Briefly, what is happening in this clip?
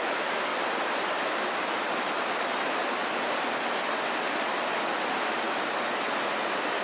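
Steady rush of the World Trade Center memorial pool's waterfalls: a continuous sheet of water falling down the pool walls into the basin below.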